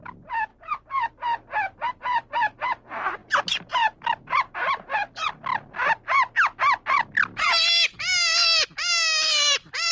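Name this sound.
squirrel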